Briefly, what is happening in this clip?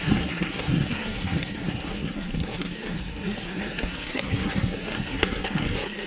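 Mountain bike being ridden along a dry dirt trail, heard from an on-board action camera: a rumble of tyres and wind on the microphone, with a few sharp knocks and rattles as the bike goes over bumps.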